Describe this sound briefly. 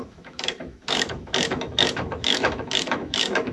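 Ratchet chain binders on a trailer tie-down being cranked loose.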